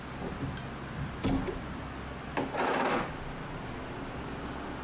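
Glass jar of pasta sauce being handled and its screw lid twisted off: a heavy thump about one and a half seconds in, then a short scraping rasp of the lid turning on the glass about a second later, with a few light clicks around them and a small clink near the end.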